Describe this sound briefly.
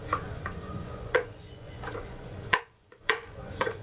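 Spatula scraping and knocking against a blender jar as thick blended bread batter is poured out into a bowl: a string of light taps over a low background hum.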